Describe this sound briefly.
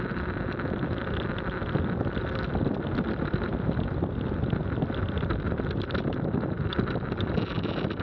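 Wind rushing over the microphone of a vehicle-mounted action camera, with road noise from a wet street.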